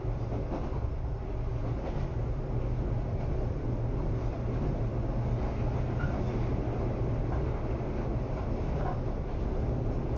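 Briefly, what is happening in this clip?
115 series electric multiple unit running, heard from inside the car: a steady low hum and rumble from the running gear, with clicks of the wheels on the rails.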